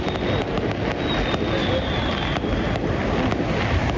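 Fireworks going off at a distance: many sharp pops and crackles at an irregular rate, several a second, over a dense low rumble.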